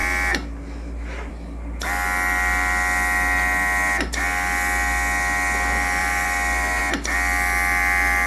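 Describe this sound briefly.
Cordless handheld airbrush compressor's small motor running with a steady whine over the hiss of air and paint spraying from the airbrush.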